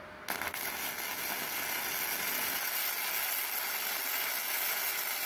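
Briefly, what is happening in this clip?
MIG welding arc from a MultiPro 160 inverter welder used without shielding gas on aluminium plate, the current turned down because the plate had got too hot.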